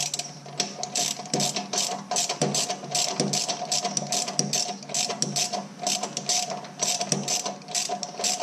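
Socket ratchet wrench clicking in rapid runs as the handle is swung back and forth, loosening a bolt on a lawn tractor's hydrostatic transmission mounting.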